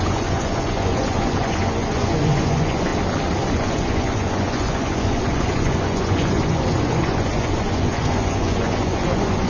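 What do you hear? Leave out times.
Steady rainfall, an even hiss of drops pattering on grass and ground that keeps the same strength throughout.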